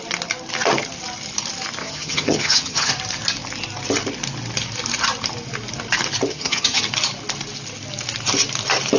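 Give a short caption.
Metal tongs clicking and knocking against a frying pan as whole crabs are set into bubbling butter and salted-egg sauce.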